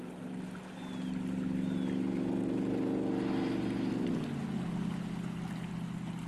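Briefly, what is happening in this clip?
Electric trolling motor of 55 lb thrust driving a small pontoon boat: a steady multi-pitched hum over churning water.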